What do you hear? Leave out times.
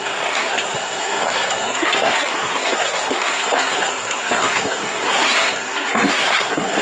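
Shallow stream running over stones: a steady rush of moving water, with a few faint clicks and knocks.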